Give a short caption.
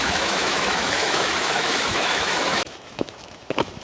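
Footsteps on a gravel track.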